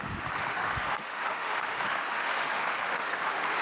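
An audience applauding, with steady clapping throughout.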